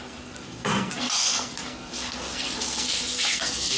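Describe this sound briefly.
Hard plastic clicking and clacking as a Kinder Joy toy capsule is handled and pried at by small fingers.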